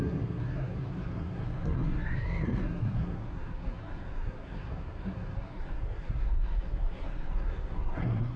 Soundscapes > Other
250827 100222-2 PH Loading a ferryboat
Loading a ferryboat, then leaving. I made this recording in the harbour of Calapan city (Oriental Mindoro, Philippines), from the deck of a ferryboat. One can hear the vehicles (cars, motorcycles and trucks) loading the ship while people are talking and sometimes shouting on the pier. When finished, the gate of the ship are activated (at #15:18) and closed. Recorded in August 2025 with a Zoom H5studio (built-in XY microphones). Fade in/out applied in Audacity.
squeak, field-recording, bang, boom, port, squeaking, engine, ferry, trucks, ship, Philippines, harbour, Calapan-city, load, boat, noisy, voices, machine, pier, loading, ferryboat, motorcycles, heavy, vehicles, machinery, loud, atmosphere, noise, cars